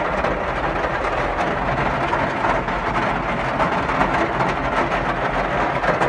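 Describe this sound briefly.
A steady mechanical running noise, a motor with rushing air.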